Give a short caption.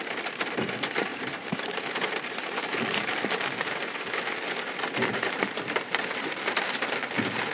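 Rain pattering on a car's roof and windshield, heard from inside the car.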